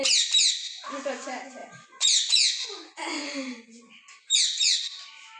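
Pet parakeet squawking: three shrill, harsh bursts about two seconds apart, each a quick run of short screeches.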